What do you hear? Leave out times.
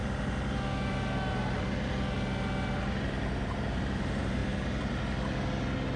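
John Deere compact tractor's diesel engine running steadily.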